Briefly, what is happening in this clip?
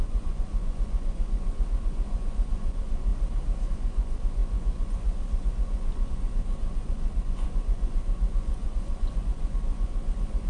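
Steady low drone of a ship's engine-room machinery, with a faint constant hum above it.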